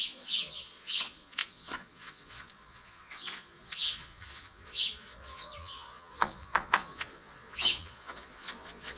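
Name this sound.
bird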